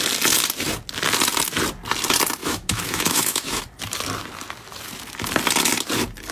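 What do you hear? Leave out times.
Slime being stretched, pulled apart and squished by hand, giving dense sticky crackles and tearing sounds in quick clusters.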